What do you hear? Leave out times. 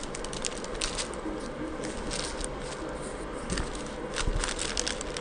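Plastic bag crinkling and rustling as it is handled.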